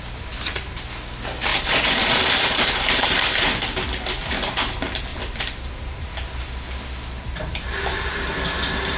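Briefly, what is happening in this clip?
A few sharp knocks and clatters of kitchen items being handled.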